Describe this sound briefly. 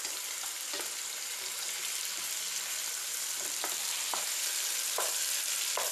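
Chicken pieces sizzling in oil in a non-stick pan as a spatula stirs them. A steady frying hiss runs throughout.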